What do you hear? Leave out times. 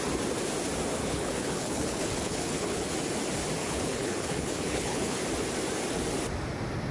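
Rushing floodwater, a steady noisy rush.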